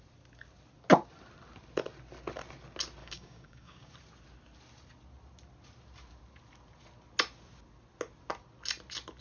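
A small wrapper being torn open and crinkled by hand. Scattered short crackles and rustles come in two clusters, with a quiet stretch of a few seconds between them.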